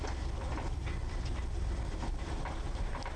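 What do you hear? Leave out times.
GMC truck driving slowly over a bumpy dirt trail, heard from inside the cab: steady engine and drivetrain noise with frequent knocks and rattles.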